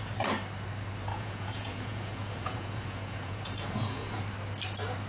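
Computer mouse clicking: a few scattered clicks, some in quick pairs, the loudest under half a second in, over a steady low electrical hum.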